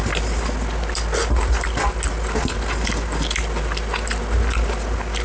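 Close-miked eating by hand: fingers scraping and gathering rice and curry on a stainless-steel plate, with wet chewing and mouth clicks. Irregular short taps and clicks throughout, the sharpest about one and a half seconds in, over a steady low hum.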